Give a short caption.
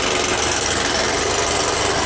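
Construction-site street noise: a heavy engine running steadily for most of the stretch.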